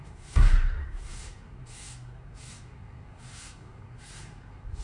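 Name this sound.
footsteps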